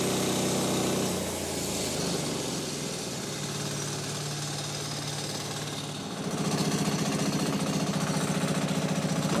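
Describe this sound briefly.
Portable bandsaw sawmill running steadily as its blade cuts lengthways through a timber, resawing it into boards.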